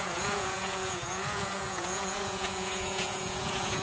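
DJI Mavic Pro quadcopter flying low, its propellers giving a steady whining hum whose pitch wavers slightly over the first couple of seconds, then holds steady.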